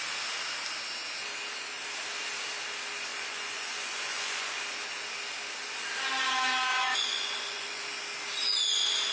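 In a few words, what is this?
machine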